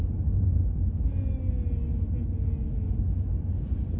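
Steady low rumble of a car driving along a paved road, engine and tyre noise heard from inside the cabin.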